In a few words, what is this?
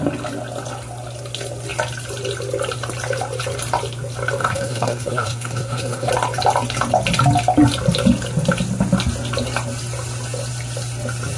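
running water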